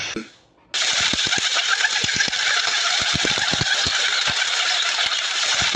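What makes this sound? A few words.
grasshopper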